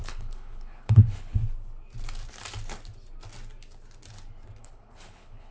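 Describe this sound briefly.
Foil wrappers of football trading-card packs crinkling and tearing as they are handled and opened by hand, in short rustling bursts.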